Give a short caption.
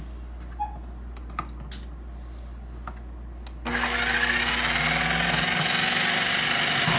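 Plastic clicks and knocks as the lid and feed tube of a KitchenAid food processor are fitted into place.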